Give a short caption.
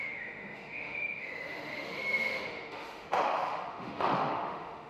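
Drywall knife scraping and knocking against a gypsum-board partition while joint compound is spread.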